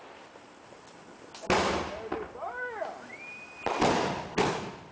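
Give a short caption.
Aerial fireworks going off in a rapid series of sharp bangs and crackles as shells burst overhead.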